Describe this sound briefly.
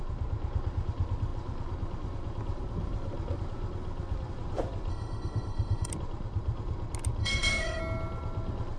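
Steady low rumble of a moving vehicle.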